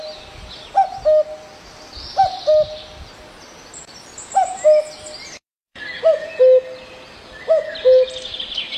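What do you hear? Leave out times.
Cuckoo calling: a low two-note hoot.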